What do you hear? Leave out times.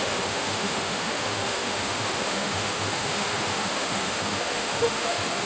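Waterfall pouring down onto rocks: a steady, even rush of falling water.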